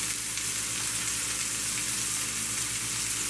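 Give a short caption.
Chunks of beef chuck roast sizzling steadily as they sear in a pan on medium-high heat.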